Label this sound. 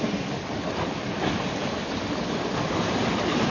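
ocean waves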